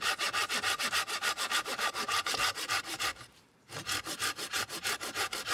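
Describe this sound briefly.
Small hand saw cutting across a thin dead log, in quick, even back-and-forth strokes.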